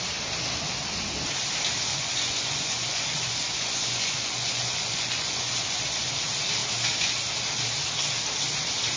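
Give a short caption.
Heavy rain mixed with hail pelting a wet tiled terrace: a steady hiss full of small, quick ticks.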